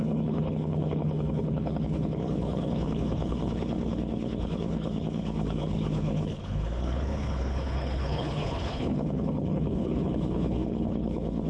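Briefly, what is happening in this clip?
Kenworth semi's diesel engine running under load, pulling a lowboy with a bulldozer on it. Its note breaks and changes several times as the driver shifts gears, and a turbo whistle falls in pitch at some of the shifts.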